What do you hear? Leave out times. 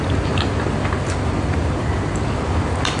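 Close-up chewing of roti prata, with a few short, sharp mouth clicks scattered through, over a low steady hum.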